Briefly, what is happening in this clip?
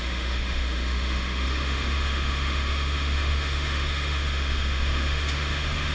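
Adly Hurricane 320 quad's engine running under way.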